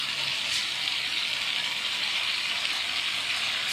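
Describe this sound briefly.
A fried egg and soy-sauce mixture sizzling in a non-stick frying pan, a steady hiss with a couple of faint pops, as the sweet and salty soy sauce cooks down on the heat.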